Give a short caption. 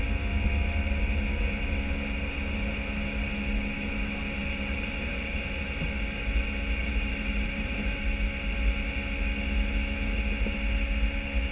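Flight-deck noise of an Airbus A319 at takeoff thrust as it lifts off and climbs: a steady deep rumble and hum with a few held tones from its CFM56 engines and the airflow.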